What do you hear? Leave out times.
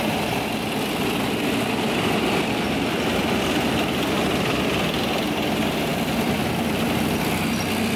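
Main battle tanks driving past in a column, their engines running steadily and heavily.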